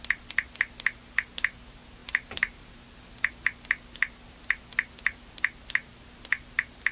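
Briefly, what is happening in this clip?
Smartphone on-screen keyboard click sounds as a text message is typed: short, sharp ticks in quick runs of three to six, several dozen in all, with brief pauses between runs.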